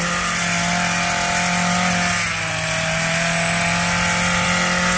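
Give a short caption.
Small two-stroke engine of a handheld gas stick edger running at high throttle while its blade cuts along a concrete driveway edge.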